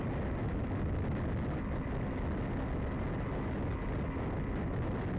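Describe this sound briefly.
Honda VFR800F's V4 engine running steadily at road speed, under heavy wind rush on the onboard camera's microphone.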